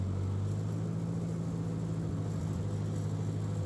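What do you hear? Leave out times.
Ford 640 tractor's four-cylinder gasoline engine running steadily while the tractor is driven.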